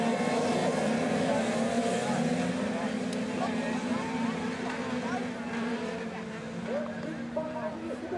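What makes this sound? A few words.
race car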